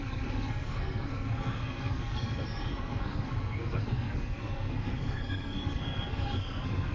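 Double-stack intermodal container train rolling past: a steady rumble of steel wheels on rail, with faint high wheel squeal.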